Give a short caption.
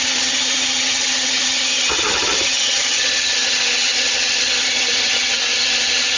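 Electric drill running steadily, its bit boring out the head of a stripped Allen hex screw so the head will come off the stud.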